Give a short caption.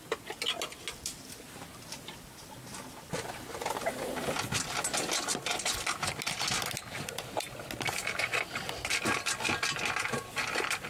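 Metal spoon stirring chili in a stainless steel saucepan, with scattered scrapes and clinks against the pan.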